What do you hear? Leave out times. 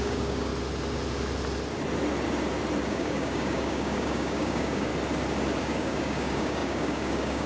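Vintage combine harvester's diesel engine and threshing machinery running steadily at work in wheat.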